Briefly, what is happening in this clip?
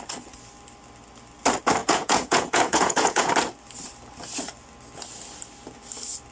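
The plastic packaging of a boxed toy make-up and accessory set being handled: several bursts of rapid crackling and clicking.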